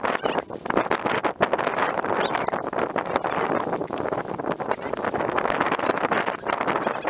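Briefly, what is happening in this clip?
Water from a garden hose splashing over long hair and onto the ground.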